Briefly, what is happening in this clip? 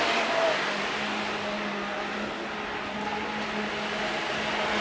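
A 3D-printed RC jet boat's battery-powered motor and water-jet drive whining steadily, the pitch stepping slightly with the throttle.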